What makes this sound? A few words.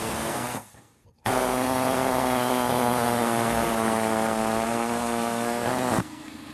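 reciprocating saw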